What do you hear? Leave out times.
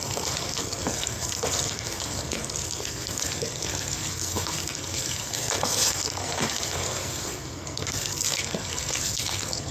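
Hands squeezing and swishing wet cement and baking soda paste in a tub of water: continuous squelching and sloshing, broken by many irregular sharp splashes and drips.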